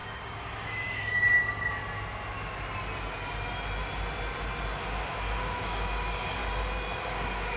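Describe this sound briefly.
A pair of EMD SD50-2 diesel locomotives running as they pull a cut of tank cars slowly past: a steady low engine drone, with wheels squealing in thin high tones.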